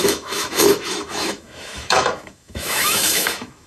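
A cardboard shipping box being opened: packing tape cut and cardboard scraping and rubbing, with a sharp scrape about two seconds in and a longer scraping stretch just after.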